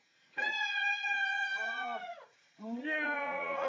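A cordless electric hair clipper running with a steady high whine, which drops in pitch and cuts out a little before halfway, then starts again at a lower pitch. The owner says the clipper's charge is already starting to give out.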